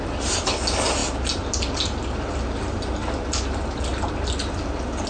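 People slurping and chewing jjamppong noodles, heard as a scatter of short, wet mouth smacks and clicks.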